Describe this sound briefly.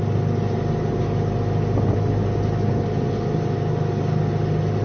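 Engine aboard a fishing boat running steadily: a constant drone with a steady hum, never changing speed.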